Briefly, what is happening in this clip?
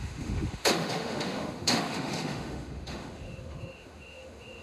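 Hydraulic pump of a car carrier trailer whining steadily as it lifts the big rear ramp door shut, its pitch creeping up before it cuts off.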